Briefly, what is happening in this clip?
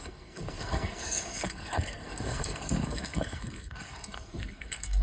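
Scattered clicks, knocks and rustles of hands handling things in a car interior.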